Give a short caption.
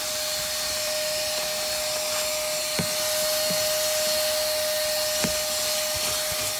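Stanley 4.5-gallon wet/dry shop vacuum running at full speed, a steady motor whine over a rush of air through the hose, with scattered small clicks as the nozzle picks up crumbs from the car's floor carpet.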